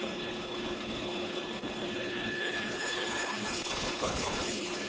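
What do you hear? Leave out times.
Table saw switched on.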